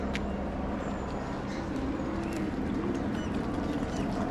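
Steady outdoor background hubbub with indistinct voices of people nearby.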